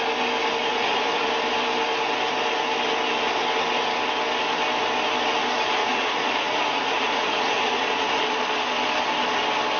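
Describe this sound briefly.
Horizontal metal-cutting band saw running steadily, its blade cutting through a steel tube.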